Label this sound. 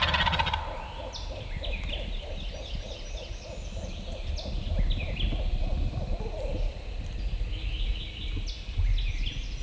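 turkey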